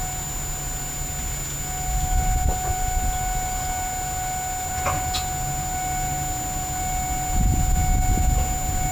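2000 Ford F-350's 7.3 L Powerstroke turbodiesel V8 idling cold, a steady low rumble with a steady high whine over it and a louder patch about seven seconds in. It idles evenly without a lope.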